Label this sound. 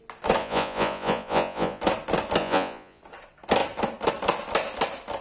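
plastic mold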